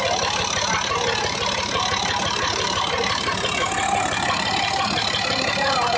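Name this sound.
tractor engine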